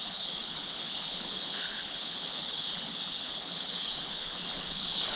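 Steady high-pitched chorus of crickets and other insects.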